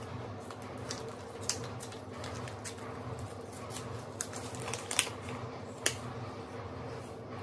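Paper seed packets being opened and handled, giving a handful of short sharp crackles, mostly in the middle, over a steady low hum.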